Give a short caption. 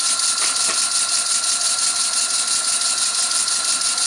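Stuart S50 model steam engine running on compressed air: a hiss of air and a single knock as it starts.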